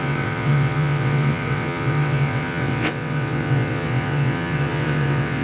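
Steady low mechanical hum, even throughout, with a single sharp click about three seconds in.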